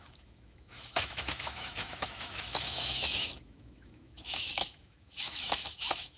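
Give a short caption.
LEGO Technic RC tracked vehicle crawling through a shallow muddy puddle, its tracks churning and splashing the water.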